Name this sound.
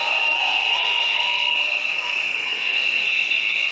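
whistle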